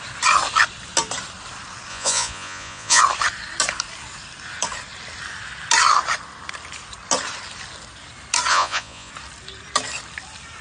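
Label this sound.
stirring wok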